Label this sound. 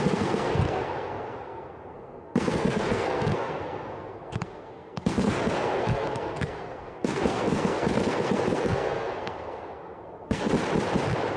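fireworks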